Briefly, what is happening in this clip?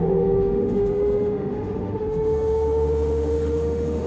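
Interior of a New Flyer D40LF transit bus under way: the Cummins ISL diesel engine rumbling low, with a drivetrain whine that rises slowly in pitch as the bus gathers speed.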